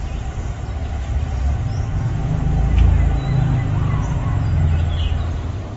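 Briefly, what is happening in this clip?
Small birds chirping.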